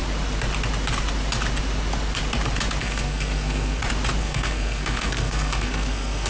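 Typing on a computer keyboard: a quick, irregular run of key clicks as a short line of text is typed, with brief pauses between bursts.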